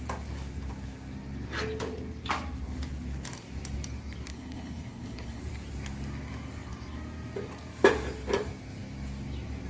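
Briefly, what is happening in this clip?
Steel roller chain clinking and rattling as it is handled and fitted over the gearbox and engine sprockets, in irregular light metal clicks with two louder clanks late on. A steady low hum runs underneath.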